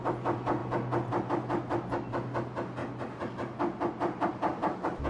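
Rapid, even tapping of a paintless-dent-repair tap-down tool and hammer on a car's fender panel, about six or seven taps a second. The panel is being knocked down around the dent to relax the surrounding metal.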